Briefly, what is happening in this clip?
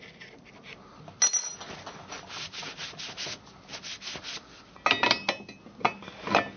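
Steel crankshaft and metal parts handled on a workbench.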